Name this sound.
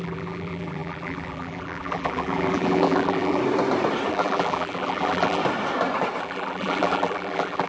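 passenger train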